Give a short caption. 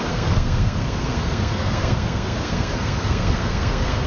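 Heavy rain pouring down in a thunderstorm, a dense steady hiss.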